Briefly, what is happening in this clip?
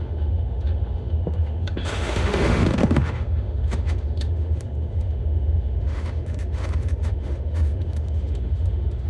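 Thick freezer frost being scraped and crunched by hand.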